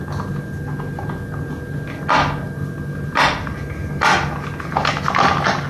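Screwdriver turning a screw out of a clothes iron's plastic housing: three sharp clicks about a second apart, then a run of small quicker ticks and rattles near the end.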